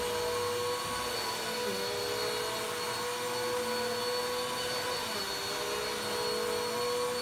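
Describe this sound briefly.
Bissell upright vacuum cleaner running on carpet.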